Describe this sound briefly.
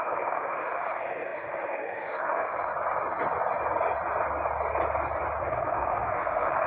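Steady outdoor background noise, a hiss-like rush with faint steady high-pitched whines above it.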